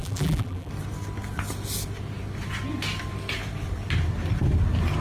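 Room tone: a low steady hum with scattered faint clicks and rustles, and a low rumble about four seconds in.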